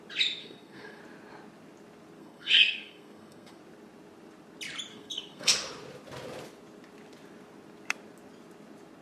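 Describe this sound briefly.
Budgerigars giving short chirps and squawks between bursts of wing flapping.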